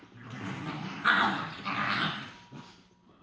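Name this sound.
puppy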